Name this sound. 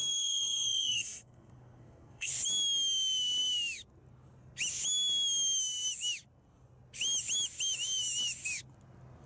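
whistle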